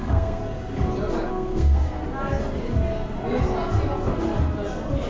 Zürich West, Schweiz - 4. Akt
4. Akt, Heinrichstr. 262, 8005 Zürich